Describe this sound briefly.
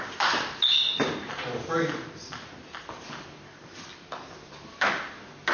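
Table tennis rally.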